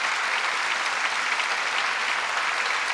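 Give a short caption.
Audience applauding steadily, a dense even clapping that holds throughout.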